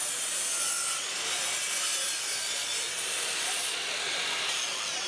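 Makita 18V X2 brushless 10-inch miter saw cutting through a wooden board, with a steady hissing saw noise for about four seconds. The noise eases near the end as the cut finishes.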